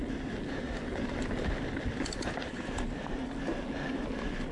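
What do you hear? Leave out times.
Electric mountain bike riding fast down a dirt forest trail: a steady rush of tyre and wind noise.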